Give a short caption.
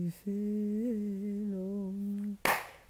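A person humming long, slow held notes on one low pitch with gentle rises and dips.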